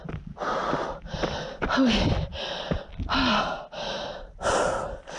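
A person panting hard from the exertion of a steep uphill climb, with quick heavy breaths about three every two seconds. Twice the breath comes out as a short falling groan.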